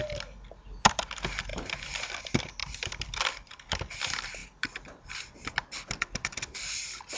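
Typing on a computer keyboard: a run of irregular key clicks with short pauses between them.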